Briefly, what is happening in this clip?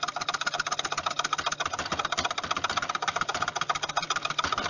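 Hand plane shaving the curved edge of a pine bowl blank in fast scraping strokes, with two short pauses.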